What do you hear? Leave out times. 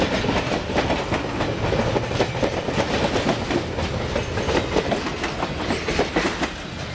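Alaska Railroad passenger train passing at speed behind SD70MAC diesel-electric locomotives. Their horn sounds a short chord.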